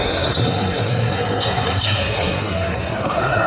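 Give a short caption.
Basketball being played on a gym court: the ball bouncing, sharp sneaker squeaks and players calling out.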